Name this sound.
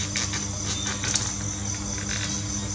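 paper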